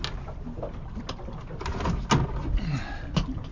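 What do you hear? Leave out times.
Boat's outboard motor idling with a steady low rumble, with scattered short knocks and clicks over it.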